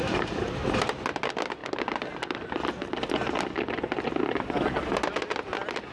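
Fireworks display going off: many quick, overlapping bangs and crackles, growing dense about a second in.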